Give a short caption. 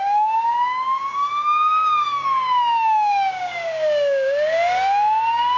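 Fire service vehicle sirens.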